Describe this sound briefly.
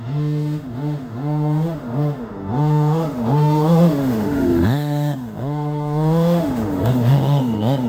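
1/5-scale King Motor T-1000 gas RC truck's small two-stroke engine revving up and down over and over as it is driven, its pitch rising and falling with short steady stretches in between.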